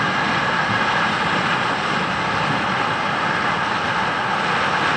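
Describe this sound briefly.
Combine harvester threshing corn and unloading grain into a tractor-drawn trailer running alongside: a steady, even machine noise of engines, threshing drum and unloading auger.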